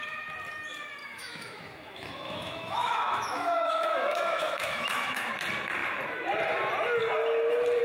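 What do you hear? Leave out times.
Futsal ball being kicked and bouncing on a wooden sports-hall floor, the hits echoing in the large hall, with players' shouts over the play.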